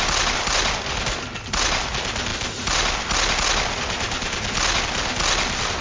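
Gunfight: a fast, nearly continuous volley of overlapping gunshots, including handgun shots, from several guns, with only brief lulls.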